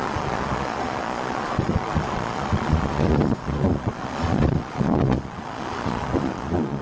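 Wind buffeting a camcorder microphone outdoors: a steady noise with a few brief louder bumps between about one and a half and five seconds in.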